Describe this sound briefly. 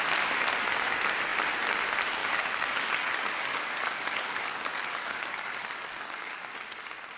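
Concert audience applauding steadily.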